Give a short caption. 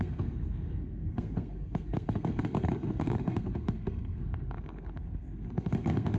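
Aerial fireworks display.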